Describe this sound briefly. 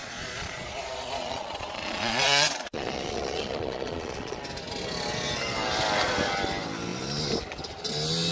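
A KTM 65 two-stroke single-cylinder motocross bike being ridden on a dirt track. Its engine revs up and down with the throttle in repeated rising and falling sweeps, with the sound breaking off suddenly where clips are joined.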